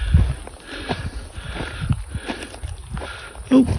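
A hiker's footsteps crunching on a rocky, gravelly trail, a few irregular steps; a short exclaimed 'Oh!' near the end.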